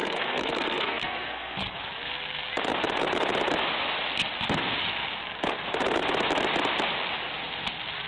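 Aerial fireworks display: sharp booms of shells bursting, with three long waves of dense crackling in between.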